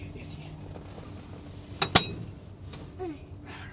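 Two sharp metallic clicks close together about two seconds in, as the buckle of a light aircraft's seat harness is released, over a steady low background noise.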